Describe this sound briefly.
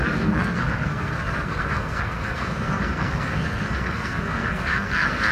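A large flock of farmed ducks quacking continuously in a dense, overlapping chorus.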